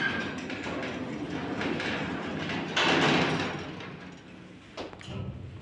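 Automatic sliding doors of a Mogilevliftmash passenger lift opening after a landing call. The noise builds with a loud rush about three seconds in and then fades, with a short click near the end.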